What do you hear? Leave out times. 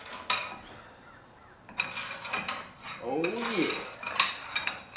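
Long-handled wrench working the tire carrier's pivot bolt.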